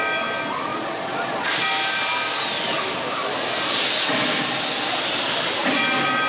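Steam locomotive's bell ringing, then a loud hiss of steam cutting in about one and a half seconds in and lasting about four seconds, with two heavier bursts near its end. The bell rings on as the hiss stops.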